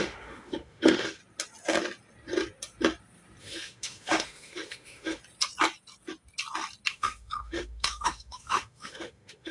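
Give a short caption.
A person biting and chewing crumbly white chunks of carbonated ice, a quick, close run of crunches throughout.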